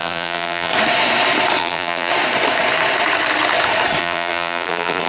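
Plastic wheel-well fender liner being handled and pressed into place, with scattered light clicks and taps of plastic and fasteners over a steady background hiss.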